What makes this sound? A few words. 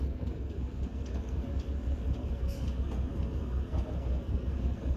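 diesel engine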